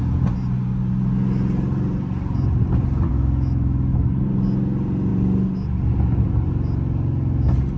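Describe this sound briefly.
Dodge Charger Scat Pack's 6.4-litre HEMI V8 running while the car is driven, heard from inside the cabin as a steady low engine drone with road rumble.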